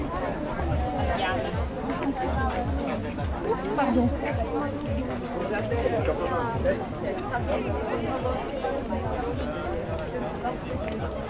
Soundscapes > Urban
Calpe Market 6
people, street, field-recording, Tascam-DR-40X, spanish, market, voices, chatter